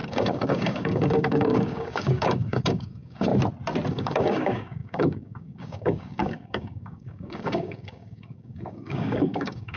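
Irregular knocks, taps and rubbing on a small boat as a fishing handline is hauled in hand over hand with a fish on it, the sharpest knocks coming about halfway through.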